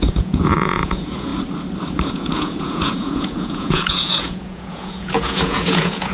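Raccoon feeding from a plastic dish: scattered clicks, scrapes and rustles of its paws and snout in the bowl, loudest about half a second in, with a faint steady hum underneath.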